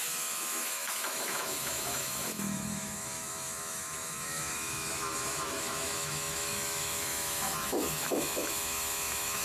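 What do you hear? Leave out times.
Andis five-speed electric dog clipper running steadily with a buzzing hum as it trims a dog's coat.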